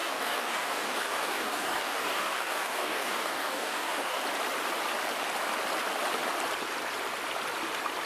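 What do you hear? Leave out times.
A shallow rocky stream rushing steadily over stones and through a set net.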